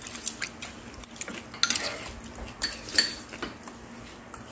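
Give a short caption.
Metal spoons clinking and scraping against a stainless steel soup bowl and a ceramic rice bowl as soup is scooped and spooned over rice, in scattered sharp clinks, over a steady low hum.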